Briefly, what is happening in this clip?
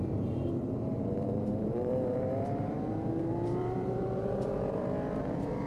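Several motorcycle engines running as a group rides off.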